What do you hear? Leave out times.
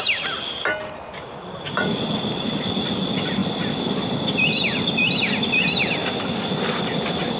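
Single-burner propane camp stove on a green propane cylinder being lit: a couple of sharp clicks.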